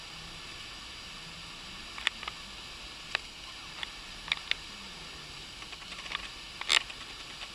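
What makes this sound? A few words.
background noise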